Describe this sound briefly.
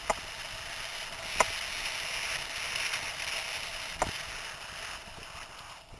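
Mountain bike riding fast down a dirt singletrack.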